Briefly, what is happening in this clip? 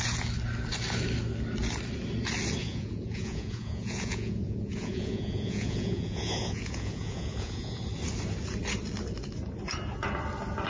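Footsteps on dry pine needles and fallen leaves, crunching at an uneven pace.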